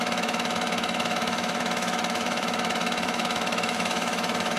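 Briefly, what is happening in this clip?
8mm film-loop projector running steadily: an even mechanical drone from its motor and film mechanism, holding the same level throughout.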